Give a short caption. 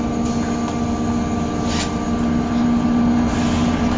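Van Hool AG300T trolleybus heard from inside the cabin while driving on its auxiliary diesel engine: a steady engine hum over road rumble, with a few sharp knocks and rattles.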